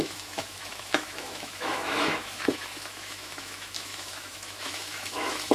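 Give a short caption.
Wooden spoon stirring flour into a wet baklava dough in a glass bowl.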